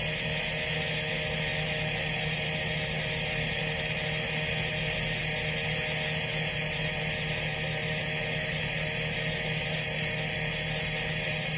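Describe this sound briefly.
Diesel engine of a heavy machine running steadily at an even speed, with a steady high hiss over it. No pile-driving blows are heard.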